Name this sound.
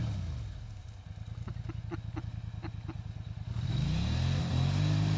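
ATV engine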